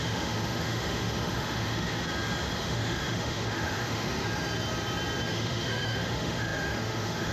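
Steady airliner cabin noise on the ground: a low engine and air-conditioning hum under a constant rush of air, with no changes.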